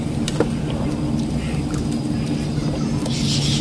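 A steady low motor hum, with a few small clicks from hands and plates as food is eaten by hand. A high, hissing chatter comes in just after three seconds.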